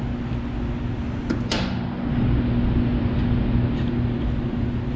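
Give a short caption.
Scattered light metal clicks and taps as the parts of a power steering control valve are unscrewed and worked loose by hand, over a steady low hum.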